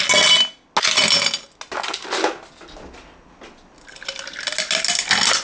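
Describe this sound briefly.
Kitchen clatter: dishes and utensils knocked and set down on a counter.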